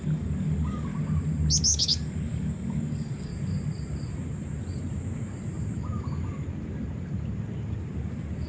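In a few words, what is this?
songbird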